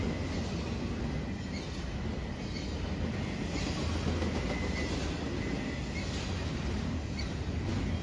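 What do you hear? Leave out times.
Train cars rolling past with a steady deep rumble and a long run of clicks as the wheels cross the rail joints. Faint high wheel squeal comes and goes.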